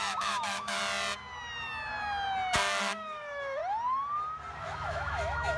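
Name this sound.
siren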